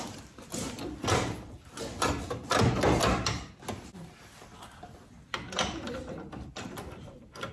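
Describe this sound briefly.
Irregular metallic clicks and knocks as a winch fairlead and license-plate bracket are fitted to a bumper winch mount, with runs of quick clicking from a socket ratchet turning the mounting bolts.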